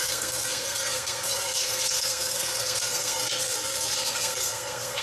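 Kitchen faucet running with a steady splashing hiss as hands are washed under the stream. A steady low hum runs underneath.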